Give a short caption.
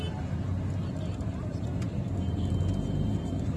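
Steady low rumble of city traffic heard from inside a car crawling in a traffic jam.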